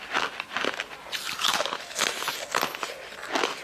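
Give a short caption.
Close-up crunching and chewing of crisp translucent lotus root slices, many sharp bites in quick succession.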